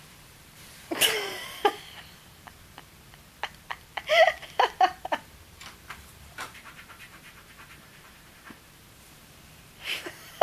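A woman's breathy laughing and panting in short bursts: one about half a second in, a cluster around three and a half to four and a half seconds in, and more near the end, with faint small clicks in between.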